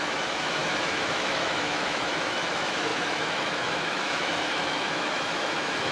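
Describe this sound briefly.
Steady machinery noise in a heavy engineering machine shop: a continuous mechanical rush.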